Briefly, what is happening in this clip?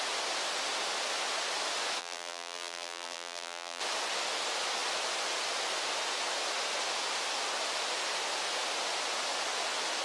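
Waterfall on a river pouring over a low rock ledge: a steady, unbroken rush of white water.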